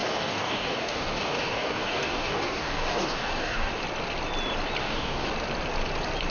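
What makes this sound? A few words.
water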